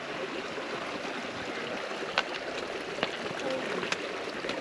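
Steady rush of running water, like a mountain stream, with a few sharp clicks of footsteps on the trail.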